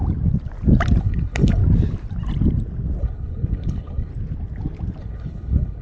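Choppy shallow saltwater sloshing and lapping around a wade fisherman's body, with a few sharper splashes about one to one and a half seconds in, and some wind on the microphone.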